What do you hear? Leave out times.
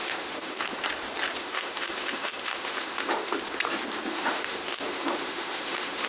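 Guinea pig biting and chewing crisp yellow bell pepper held in the hand, close up: quick runs of crunching clicks with short pauses between mouthfuls.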